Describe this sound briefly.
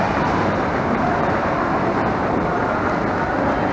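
Steady, even background rumble of a large airport terminal hall, with no distinct events.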